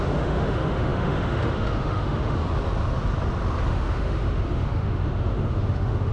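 Riding a motor scooter through city traffic: a steady, loud low rumble of engine, road and wind noise, with no distinct events.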